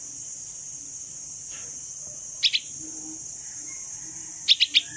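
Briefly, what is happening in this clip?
Fledgling bulbul calling for its parent.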